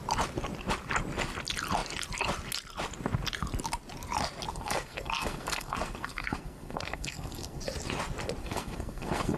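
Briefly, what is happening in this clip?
Seedless Black Sapphire grapes eaten whole with their skins, bitten and chewed close to the microphone: a run of many short, sharp clicks from the bites and chewing.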